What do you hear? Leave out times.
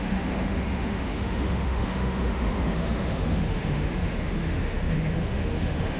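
Street traffic on a wet road: a steady hiss of tyres on wet asphalt mixed with the running of passing cars and a motor scooter.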